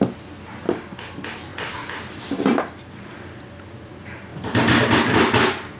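Hand crimping tool being handled and worked: a few separate sharp metal clicks and knocks, then a rattling run of clicks about four and a half seconds in and another sharp click just after.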